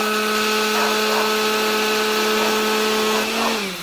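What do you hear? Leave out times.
Countertop smoothie blender on its ice-crush setting, its motor running at a loud, steady high speed while it grinds hot Cheetos into crumbs.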